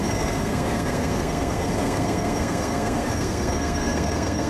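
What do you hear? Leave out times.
Quest Kodiak 100's PT6A turboprop engine running at low power while the plane taxis: a steady turbine whine over propeller and engine rumble.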